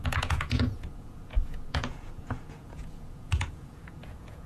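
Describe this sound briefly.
Typing on a GamaKay MK61 61-key mechanical keyboard with spray-lubed Gateron Optical Yellow linear switches.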